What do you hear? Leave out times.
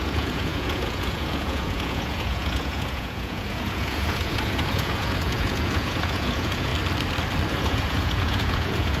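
Märklin BR 64 H0 model steam locomotive's sound decoder playing steady steam hiss from the model's small speaker as the model runs, mixed with its wheels on the track.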